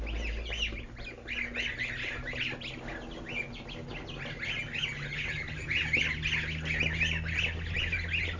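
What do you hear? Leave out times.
A crowd of goslings peeping without pause, many short high calls overlapping.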